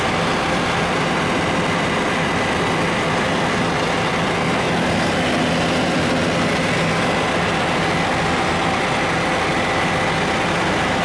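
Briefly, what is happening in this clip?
Helicopter engine and rotor noise inside the cabin: a loud, steady drone with faint steady tones over it.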